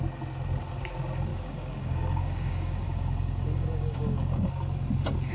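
Low, steady diesel engine hum of a JCB 3DX backhoe loader at work, getting louder shortly before the end as the engine revs up.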